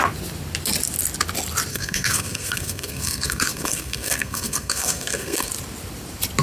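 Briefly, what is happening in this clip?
Hands handling slime in silicone cupcake molds and squeezing sealed plastic bags of soft clay, giving irregular sharp clicks and crackles.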